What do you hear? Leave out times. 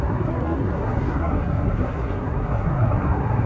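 Jet engine roar of a Boeing 747-400's four Rolls-Royce RB211 turbofans on final approach, a steady low rumble heard from the ground.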